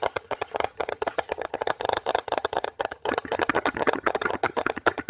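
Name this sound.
tapping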